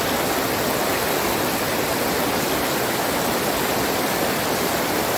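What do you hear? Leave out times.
Running water rushing steadily, an even hiss with no breaks, splashes or changes.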